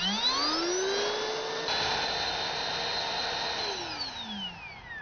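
Bosch GAS18V-12MC cordless 18 V dust extractor switched on in continuous mode. Its motor whine rises as it spins up and runs steadily for about two seconds, then falls away as the motor spins down after it is switched off.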